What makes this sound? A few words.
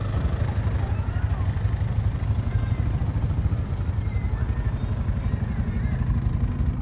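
motorcycle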